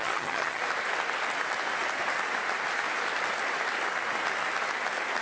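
An audience applauding, steady and sustained.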